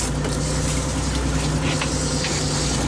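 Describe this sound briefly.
An inshore fishing boat's engine and net hauler running at a steady drone while a gill net is hauled aboard, with a hiss above it that comes and goes.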